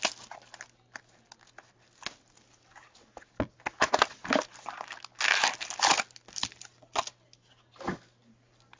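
Cellophane shrink wrap being torn and crinkled off a hockey card box, then a cardboard box flap opened and foil card packs handled, in irregular rustles, crackles and tearing sounds.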